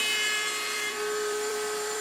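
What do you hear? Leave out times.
Table-mounted router running with a steady high whine while its bit cuts the edge of a knotty pine cabinet door fed along the fence.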